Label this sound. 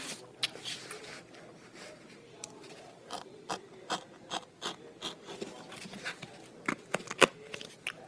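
craft knife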